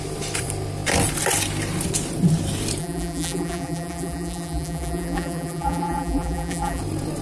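A plastic blender jar handled over a plastic ice cube tray: two sharp plastic knocks a little over half a second in, then scattered faint clicks over a low steady hum.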